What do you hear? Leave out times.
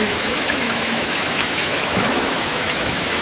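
Heavy rain pouring down onto a paved courtyard, a steady even hiss.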